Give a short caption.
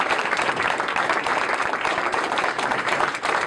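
Audience applauding: many people clapping at once, loud and steady.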